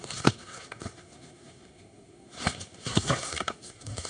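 A paper instruction leaflet being handled and unfolded: a couple of soft taps, then a short run of paper rustles and crinkles just after halfway.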